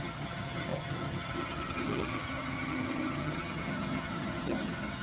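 Electric food-processor-style squash grater running steadily as pieces are pushed down its feed chute, with a sharp knock about four and a half seconds in.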